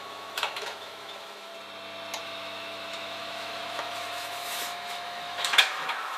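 Panasonic Bistro oven running with a faint steady hum, with a few light clicks. A louder cluster of clicks comes a little over five seconds in, as the hum cuts off.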